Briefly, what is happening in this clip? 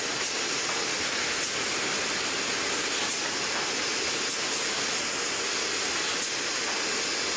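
Fidia VAMPA TREVI shopping-bag machine running at speed: a steady, loud, hissing mechanical whir of rollers and conveyors that does not let up.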